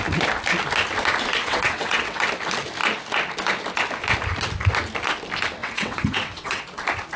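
Applause from a small audience, with individual hand claps heard separately, dying away near the end.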